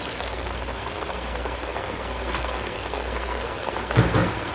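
Shrimp and vegetables simmering in liquid in a nonstick pan: a steady bubbling patter. A brief low sound comes about four seconds in.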